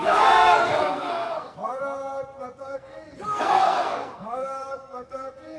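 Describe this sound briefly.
Slogan chanting in call and response: a man shouts lines over a microphone and PA, and a crowd shouts back in unison each time, four crowd responses in all.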